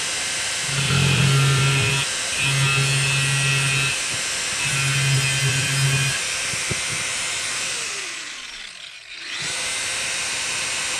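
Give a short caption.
Angle grinder cutting a steel bracket, the load rising and falling as the disc bites.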